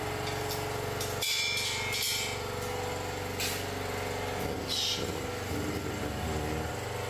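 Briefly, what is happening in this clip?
A steady mechanical hum, like a running engine or motor.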